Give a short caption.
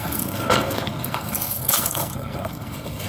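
Rattan swords knocking against shields and armour in sparring: sharp cracks at irregular intervals.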